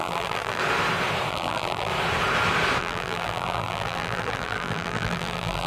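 New York City Subway train rumbling steadily in the tunnel, with a little more rumble toward the end.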